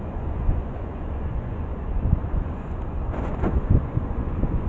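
Wind buffeting a body-worn camera's microphone: a steady low rumble, with a few brief rustles around the middle.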